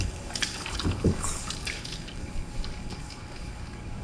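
Meeting-room background noise: scattered light clicks and knocks with a couple of low thumps, and a brief voice-like sound about a second in.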